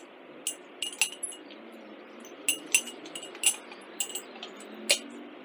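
Glass wine bottle clinking and tapping against its wooden hanging-lamp holder as it is lifted and shifted by hand: about ten light, ringing clinks at irregular intervals over faint steady background noise.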